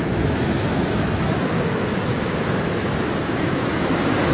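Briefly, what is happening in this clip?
Large ocean waves breaking on the shore.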